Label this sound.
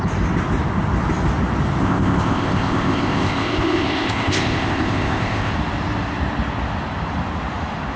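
vehicle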